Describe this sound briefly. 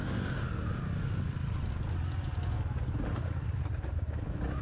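Tauro CRX 250 cc dirt bike's engine running under way, its revs rising and falling as it rides.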